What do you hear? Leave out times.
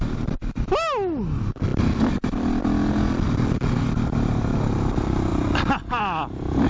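KTM 450 supermoto's single-cylinder four-stroke engine running under way, with wind rushing past a helmet-mounted microphone.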